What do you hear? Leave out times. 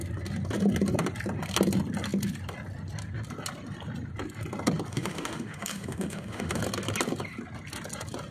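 Fishing tackle being handled in a small boat: scattered clicks and rustles of line and hook against a low wash of wind and water.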